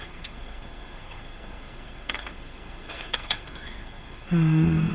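A few faint, light clicks and taps of small objects being handled. About four and a half seconds in, a woman's voice holds one short, steady vowel, like a hesitation sound.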